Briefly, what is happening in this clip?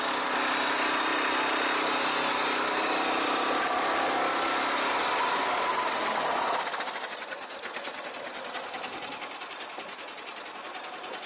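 Small engine of a ride-on tracked pesticide sprayer running steadily at high speed.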